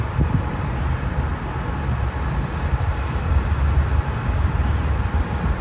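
Low, uneven outdoor rumble, with a bird's quick run of high, falling chirps about two and a half to three and a half seconds in.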